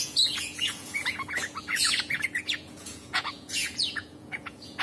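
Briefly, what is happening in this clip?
Budgerigar chattering and warbling in quick runs of chirps and squeaky notes.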